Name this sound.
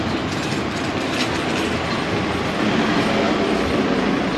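train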